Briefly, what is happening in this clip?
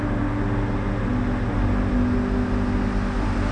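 Road traffic: cars passing steadily on a multi-lane city road.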